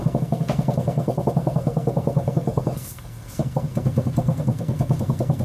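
Rapid mechanical pulsing, about ten beats a second with a buzzing pitch, in two bursts separated by a short break a little over two and a half seconds in.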